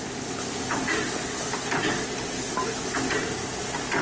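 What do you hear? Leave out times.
Standing narrow-gauge steam locomotive 99 7242-3 with a steady steam hiss.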